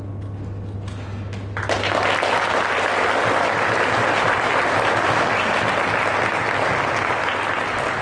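Audience applauding, breaking out suddenly about one and a half seconds in and thinning out near the end.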